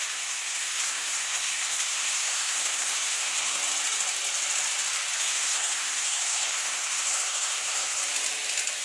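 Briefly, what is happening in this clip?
Model train of the Seibu 9000 series running along the layout track: a steady hiss-like running noise of wheels and small motor, with a faint hum under it.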